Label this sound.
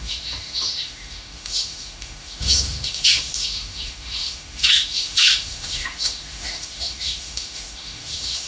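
bird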